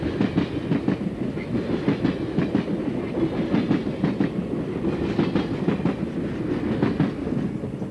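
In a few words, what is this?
passenger train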